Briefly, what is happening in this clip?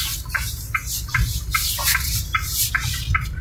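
Inside a Chery Tiggo 7's cabin.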